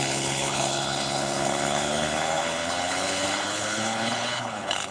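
Racing kart engine running as the kart pulls away and drives off, its note sagging and then climbing again.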